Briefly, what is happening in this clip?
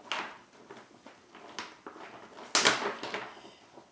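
A plastic packet and paper rustling and crinkling in the hands: a few short rustles.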